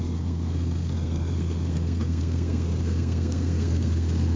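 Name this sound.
combine harvester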